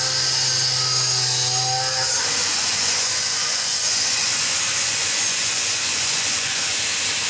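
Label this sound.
angle grinder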